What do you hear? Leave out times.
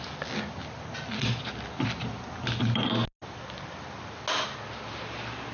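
Scattered light clicks and knocks of handling.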